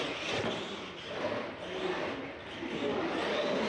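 Radio-controlled monster trucks racing, their motors whining and rising in pitch in the second half, with a few knocks as the trucks hit ramps and land.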